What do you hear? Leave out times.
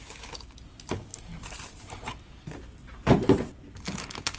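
Foil wrappers of Bowman Chrome trading card packs crinkling as they are handled and stacked, in irregular bursts.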